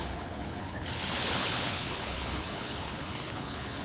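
Hiss from a hot, swollen, burnt lithium-ion phone battery. It starts suddenly about a second in and eases off slowly.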